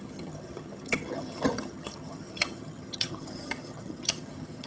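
Eating sounds picked up close by a clip-on microphone: a man chewing a mouthful of khichuri and working rice on a glass plate with his fingers, giving irregular sharp wet clicks and smacks about every half second.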